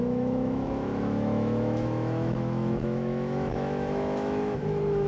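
2006 Chevrolet Corvette's V8, heard from inside the cabin, pulling under acceleration with its pitch rising slowly. Near the end the revs drop sharply at an upshift of its manual transmission, then start climbing again.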